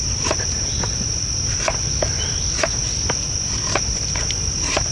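Knife shearing shavings off the end of a hardwood oak stick pressed against a stump's edge: a short sharp crack with each downward stroke, about five strokes roughly a second apart. Under the strokes, a steady high insect trill.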